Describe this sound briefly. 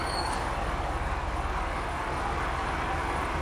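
Tractor diesel engine idling steadily, with a few light metallic clinks as a rear ballast weight is coupled to the three-point hitch.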